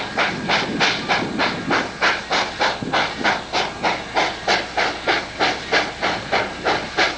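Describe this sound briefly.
Southern Pacific 786, a 2-8-2 Mikado steam locomotive, working steam as it approaches.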